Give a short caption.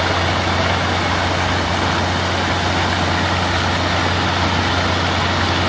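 Three-phase electric paddlewheel aerators churning pond water: a steady rush of splashing spray over a low, even motor hum.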